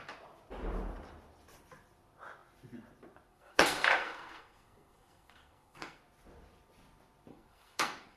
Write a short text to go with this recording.
Two guys playing bob at Krogerup Højskole